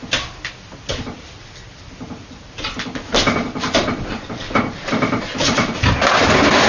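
A run of irregular sharp taps and knocks, sparse at first, then growing denser and louder from about two and a half seconds in.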